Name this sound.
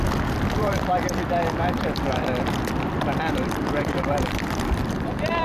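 wind and rain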